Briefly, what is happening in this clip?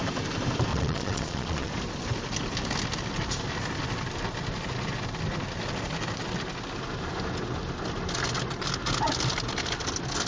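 Automatic car wash heard from inside the car's cabin: a steady spray of water drumming on the roof and windshield.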